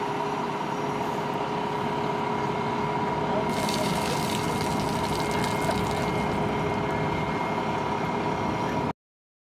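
Concrete mixer truck running steadily, with a constant whine over the engine; about three and a half seconds in, a splash of water joins it for a second or so. The sound cuts off suddenly near the end.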